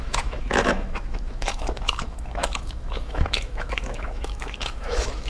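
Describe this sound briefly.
A person biting and chewing food at close range.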